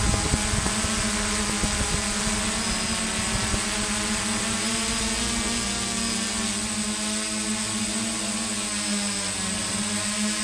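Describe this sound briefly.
Multirotor drone's electric motors and propellers whirring steadily as it hovers and turns, the pitch wavering slightly with motor speed.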